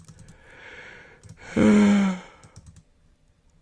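A man sighs once: a faint breath drawn in, then a short voiced sigh out about two seconds in.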